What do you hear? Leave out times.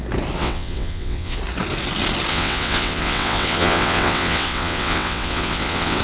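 Water from a garden hose spraying onto corn leaves and soil.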